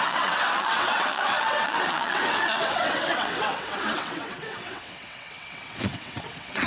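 Sitcom studio audience laughing after a punchline, the laughter fading away about three and a half to four and a half seconds in. A few short knocks follow near the end.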